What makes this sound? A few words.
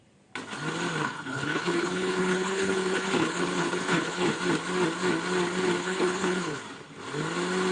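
blender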